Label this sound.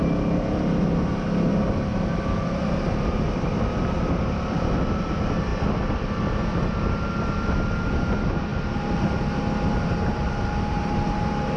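snowmobile engine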